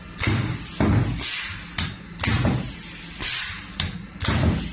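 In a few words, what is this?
air hammer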